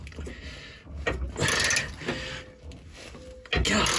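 Socket ratchet being worked on a truck frame bolt, clicking in two short bursts, about one and a half seconds in and again near the end; the bolts are getting stiff to turn.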